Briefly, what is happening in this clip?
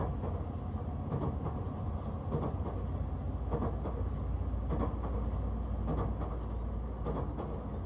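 Running noise of a JR Central HC85 series hybrid diesel express train heard from inside the passenger car.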